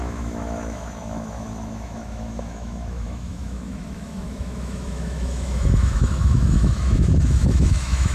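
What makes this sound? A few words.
turboprop aircraft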